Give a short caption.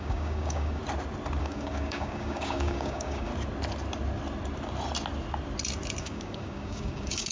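Handling sounds of a small leather pouch being opened and its contents taken out.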